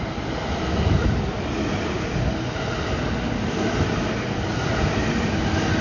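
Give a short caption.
A JR West 321 series electric multiple unit passing through the station at speed without stopping.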